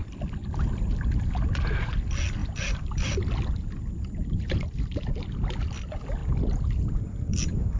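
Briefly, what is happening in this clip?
Water sloshing around a kayak and a low rumble of wind on the microphone, with scattered short clicks and knocks, while a hooked redfish is played close to the boat.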